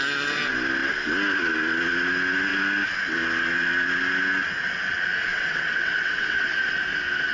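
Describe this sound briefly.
Small dirt bike's engine running while riding, its note rising and falling.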